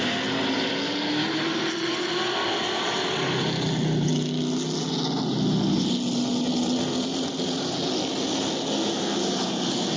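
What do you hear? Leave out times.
Pro Truck race trucks' engines running at racing speed, several at once.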